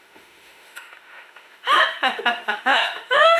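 Paper gift box rustling as it is opened, then laughter in short, choppy bursts from about halfway in.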